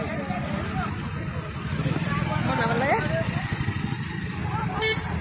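Several voices talking and calling out over one another at a roadside, over a steady low rumble. A brief high beep comes near the end.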